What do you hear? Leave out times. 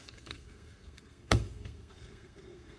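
2019 Allen & Ginter baseball card packs being torn open by hand, their foil wrappers crinkling in repeated bursts.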